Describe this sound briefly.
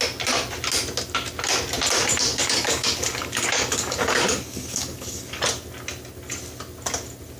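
Irregular metal clicks and clacks as the drive-shaft assembly of a Snapper rear-engine riding mower is worked by hand, with the shaft, disc and fittings knocking together.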